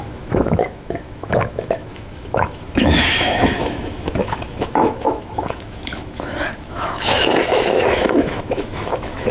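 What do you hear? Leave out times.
Close-miked eating: chewing and crunching of crispy fried fish and rice eaten by hand, with many sharp crunches throughout.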